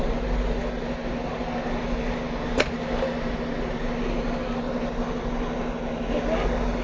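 Hot air rework station blowing onto a laptop motherboard to desolder capacitors: a steady rush of air with a constant hum. A single sharp click comes about two and a half seconds in.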